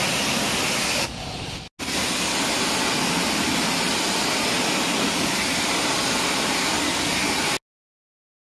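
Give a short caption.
Pressure washer spraying water onto a car wheel.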